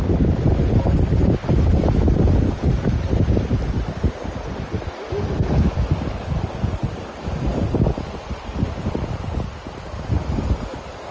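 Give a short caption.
Wind buffeting a smartphone microphone in irregular gusts, a low rumbling that swells and drops, over the rush of a fast mountain river below.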